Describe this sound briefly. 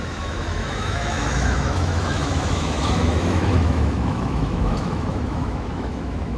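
A motor vehicle passing in the street.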